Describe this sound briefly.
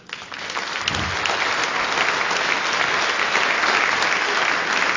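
Audience applauding: a brief hush.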